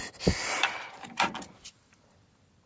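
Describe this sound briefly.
Irregular clicks, knocks and rattles of plastic fittings, hoses and a power cord as a condensate pump is set in place and locked.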